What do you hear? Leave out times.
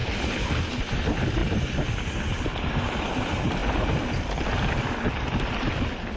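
Wind buffeting the microphone at speed on a mountain bike descent, with the rumble of knobby tyres rolling over a dirt and leaf-covered trail. A steady, dense rumble with a few small rattles and ticks.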